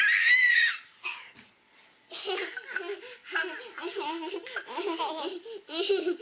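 A young girl squeals for about a second, goes quiet briefly, then laughs in a long run of quick, high-pitched bursts.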